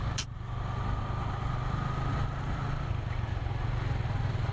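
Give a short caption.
Motorcycle engine running steadily while riding, under road and wind noise.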